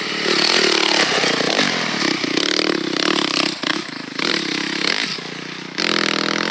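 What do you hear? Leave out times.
Enduro dirt bike engines revving hard and easing off again and again as the riders work through the course.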